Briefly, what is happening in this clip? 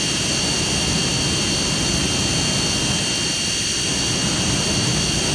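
Jet engine running at steady high power: a continuous loud roar with a steady high-pitched whine on top.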